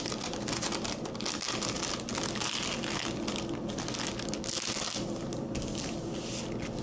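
Plastic crinkling and rustling as hands press and smooth a diamond painting canvas in its clear protective film, trying to make it lie flat. There are scattered short crackles, the loudest about four and a half seconds in.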